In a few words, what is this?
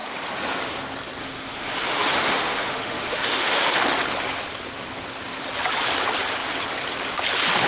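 ocean waves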